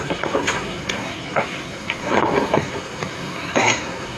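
Irregular light clicks and taps, about seven over four seconds, of hard parts being handled while a baby's rocking chair is put together.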